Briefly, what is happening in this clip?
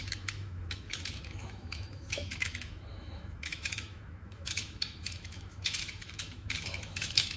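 Irregular clicks and snips of a cutting tool working through the outer jacket of a WBT audio signal cable to lay bare its shield, with a low steady hum underneath.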